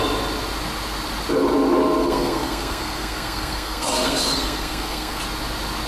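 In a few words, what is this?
ghost box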